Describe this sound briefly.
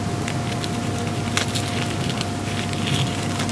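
Male Japanese rhinoceros beetle (Trypoxylus dichotomus) stridulating with his abdomen during mating.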